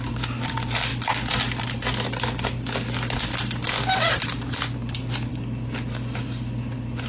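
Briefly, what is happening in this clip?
Packaging crinkling and tearing as it is opened by hand.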